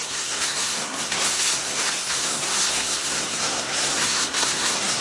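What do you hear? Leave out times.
Steady rushing hiss of skiing at speed.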